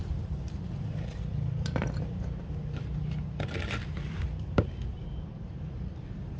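Hands handling a plant's root ball and a plastic flower pot: soil crumbling and scraping, with a noisier scrape of soil against the pot just past the middle and one sharp click about two-thirds of the way in. A steady low rumble runs underneath.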